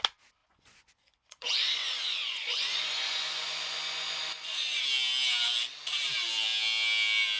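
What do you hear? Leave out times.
A handheld power tool cutting a piece clamped in the bench vise.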